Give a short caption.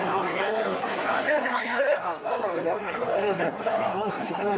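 A large crowd of spectators chattering and calling out at once: many overlapping voices making a steady hubbub, with no single voice standing out.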